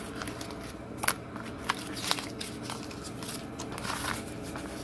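A thin paper manual being picked up and handled, its pages rustling, with a few light ticks and a longer rustle near the end.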